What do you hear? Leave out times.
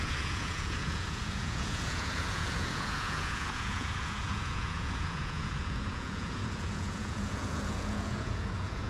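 Road traffic on a rain-soaked city avenue: cars hissing through water on the wet road, swelling as several pass by, over a steady low rumble and the hiss of heavy rain.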